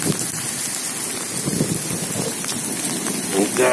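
Steady rain falling on waterlogged garden beds and puddles, with a brief hum-like sound near the end.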